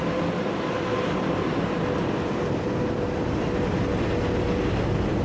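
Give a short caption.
Passenger train coaches rolling past on the track: a steady rumble of wheels on rail.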